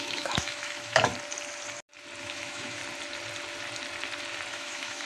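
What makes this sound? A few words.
frying pan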